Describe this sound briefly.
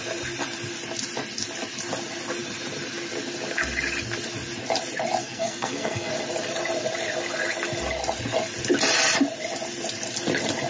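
Bathroom tap running into the sink, a steady rush of water.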